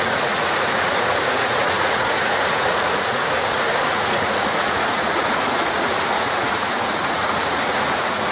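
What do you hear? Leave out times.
Small mountain waterfall pouring over rocks into a pool.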